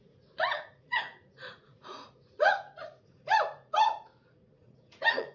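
A woman hiccupping repeatedly: about nine short, voiced hics, roughly two a second, some louder and some fainter, then a pause of about a second before a last one.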